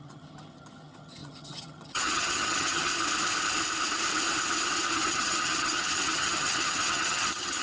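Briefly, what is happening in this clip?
A small drilling machine's spindle running while a drill bit cuts a small hole in a steel part.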